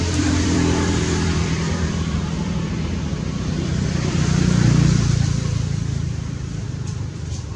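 A motor vehicle's engine running, its pitch shifting and its loudness swelling to a peak about four and a half seconds in, over a steady high hiss.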